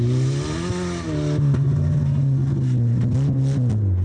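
Small hatchback rally car's engine revving hard as it drives through a snowy bend, the pitch rising about a second in and then holding. A hiss rides over the engine for the first second and a half, with a few sharp ticks near the end.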